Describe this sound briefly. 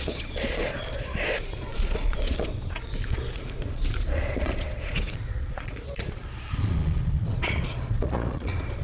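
Close-up eating sounds: fingers mixing rice into yogurt kadhi on a steel plate.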